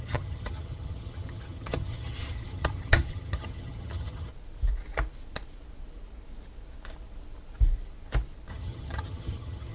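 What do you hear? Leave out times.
A stack of 2016 Panini Unparalleled football trading cards being flipped through and slid card by card in the hands, giving irregular light clicks and taps of card edges, with a few soft low bumps.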